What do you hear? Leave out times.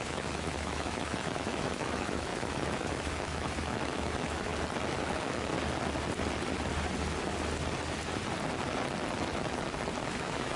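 Heavy downpour of rain hitting a paved path and the foliage around it, a dense, steady hiss.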